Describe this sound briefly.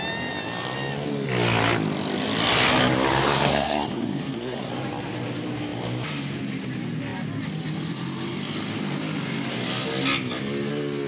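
Racing underbone motorcycles revving up and down as they lap a tight circuit. The engine pitch rises and falls through each corner.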